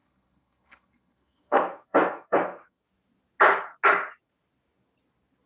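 Five quick knocks: three in a fast row, then a short pause and two more. Each knock is sharp and dies away quickly.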